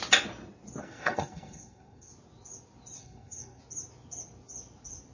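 Two short clanks from work on a riding lawn mower's rear wheel and axle, the first the louder, followed by a high chirp repeating steadily about two and a half times a second.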